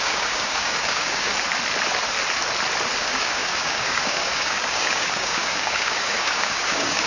Śródmieście Północne, Warszawa - Fontanna Museum Techniki
Fontanna Museum Techniki w Palac Kultury i Nauki, Warszawa
Warsaw, Poland